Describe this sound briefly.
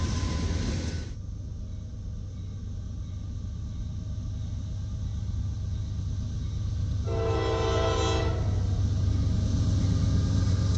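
Freight diesel locomotives passing close by, with a steady engine rumble and wheel noise. Their air horns sound several blasts.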